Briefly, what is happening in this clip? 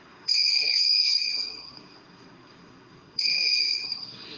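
Long-eared owl chick's begging calls.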